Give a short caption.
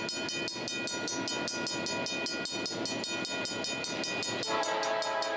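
Horn of an approaching GE C40-8M diesel freight locomotive sounding three blasts, long, shorter, long, over the train's steady running sound.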